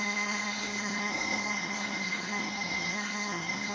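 A steady hum with a whirring hiss over it, holding one level without change.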